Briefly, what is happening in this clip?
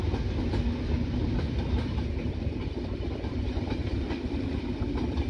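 Intercity passenger train's coaches rolling past at a distance.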